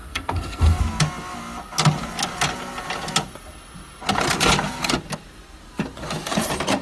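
VHS video cassette recorder ejecting a tape: the loading mechanism whirs with a run of mechanical clicks and clunks as the cassette is unloaded and pushed out, the loudest clunk about halfway through, followed by clatter of the plastic cassette.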